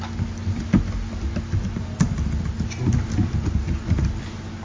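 Scattered keystrokes and clicks on a computer keyboard and mouse as a value is typed into a table cell, over a steady low hum.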